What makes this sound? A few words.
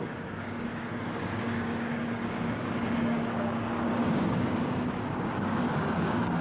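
bus engine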